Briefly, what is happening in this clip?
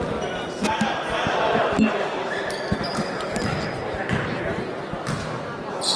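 Indoor basketball gym ambience: background voices of players and spectators echoing in the hall, with sneaker squeaks on the hardwood court.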